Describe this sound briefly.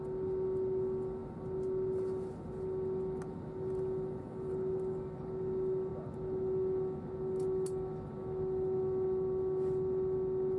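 Airbus A320neo's Pratt & Whitney PW1100G geared turbofan engines at taxi power, heard from inside the cabin over the wing: a steady droning tone over a low rumble.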